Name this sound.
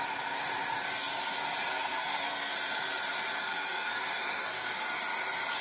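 hair dryer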